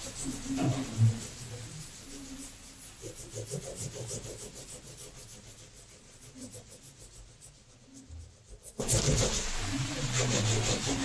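Oil pastel scrubbing back and forth on paper while colouring in, faint at first and louder and denser from about eight and a half seconds in.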